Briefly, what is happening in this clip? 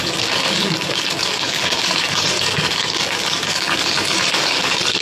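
Hot oil sizzling and crackling around breadcrumb-coated potato rolls deep-frying in a pan.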